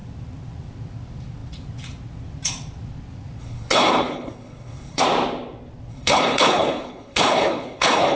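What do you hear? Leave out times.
.22 Walther GSP target pistols firing at the target, bullets punching through the paper.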